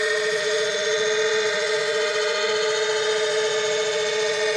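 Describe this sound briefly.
Computer flatbed scanner running a scan, its motor giving a steady multi-tone whine as the scan head travels.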